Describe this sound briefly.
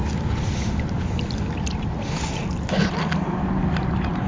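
Water lapping and swishing beside a kayak as a redfish is held in the water on a lip gripper to revive it, with a steady wind rumble on the microphone.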